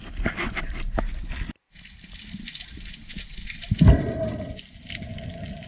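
Underwater sound around a diver's camera: water rushing and bubbling with scattered crackles and clicks, and a steady hum that comes and goes. The loudest rush comes about four seconds in, and the sound drops out for a moment just before two seconds in.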